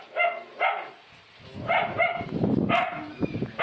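A dog barking repeatedly in short, sharp barks, in a few quick bursts of two or three.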